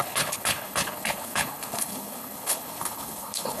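Knuckles knocking on a front door: a run of about six sharp knocks, roughly three a second, over the first second and a half, then a pause and two more knocks near the end.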